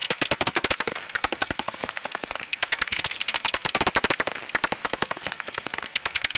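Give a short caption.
Japanese house bat (Pipistrellus abramus) calls.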